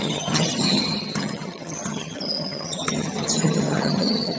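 Basketball game in a gym: a ball bouncing on the hardwood court at irregular intervals, with short high squeaks of sneakers on the floor and faint voices in the background.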